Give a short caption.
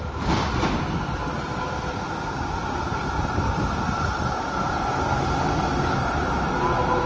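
Melbourne B2-class articulated tram pulling in and passing close by: a steady electric whine of several tones over the rumble of wheels on the rails, louder as it comes alongside.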